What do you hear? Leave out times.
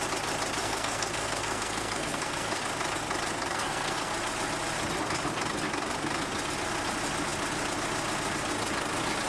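Farm tractor's diesel engine running steadily at a feed mixer wagon.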